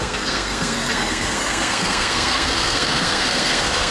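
Steady street traffic noise, a continuous hum and rumble of passing vehicles.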